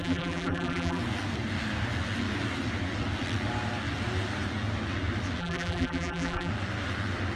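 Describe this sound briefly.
A pack of motocross bikes racing round the dirt track, their engines blending into one loud, steady drone.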